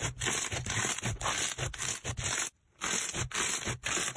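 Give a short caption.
Hands squeezing and kneading slime, making a dense run of crackling clicks and pops.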